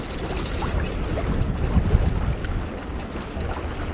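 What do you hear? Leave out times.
Wind buffeting the microphone, a steady uneven rumble, over the rush of flowing creek water.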